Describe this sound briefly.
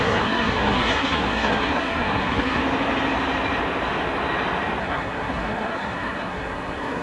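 Locomotive-hauled passenger train passing, a continuous rushing wheel-on-rail noise.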